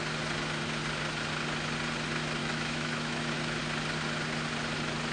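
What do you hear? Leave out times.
Motor vehicle engines idling, a steady low hum that holds level throughout.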